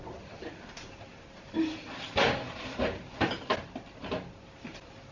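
Built-in kitchen fridge being opened and a head of cabbage put inside: a series of short knocks and clicks from the door and shelves, the loudest about two and a half seconds in.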